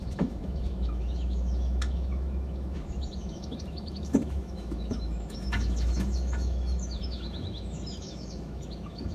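Small birds chirping and twittering in high notes, with quick runs of notes in the middle, over a low steady background rumble and a few light clicks.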